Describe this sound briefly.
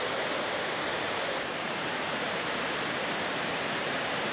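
Whitewater of the Maligne River rushing and cascading through the canyon.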